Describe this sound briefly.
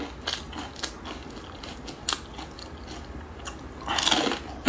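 Crispy fried instant-noodle curls being bitten and chewed close to the microphone: a dense run of sharp crunches and crackles.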